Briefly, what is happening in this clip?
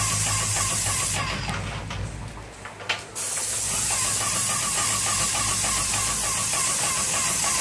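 Airless paint sprayer spraying through a gun on an extension pole.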